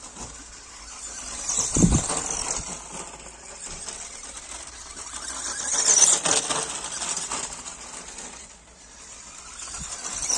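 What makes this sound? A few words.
RC car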